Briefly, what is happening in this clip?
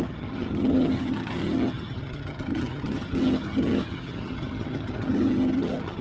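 Dirt bike engine revving up and dropping back over and over as the rider accelerates and eases off through an off-road race section, with occasional knocks and rattles from the bike over rough ground.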